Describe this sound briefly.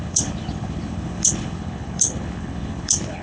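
Cabai gunung (blood-breasted flowerpecker) giving thin, sharp, high chip notes.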